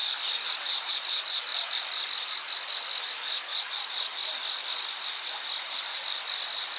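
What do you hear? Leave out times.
Insects singing in the grass: a continuous high-pitched, fast-pulsing trill.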